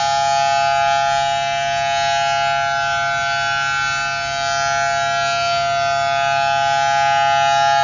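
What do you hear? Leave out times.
Federal Signal Thunderbolt 1000AT outdoor warning siren sounding a steady alert tone, swelling and easing only slightly in loudness. Its horn stays pointed one way because the rotator is broken.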